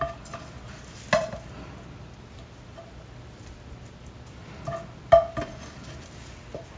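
Spatula scooping scrambled eggs from a pan into a glass meal-prep container, with five light knocks of utensil on dish; the loudest comes a little past halfway.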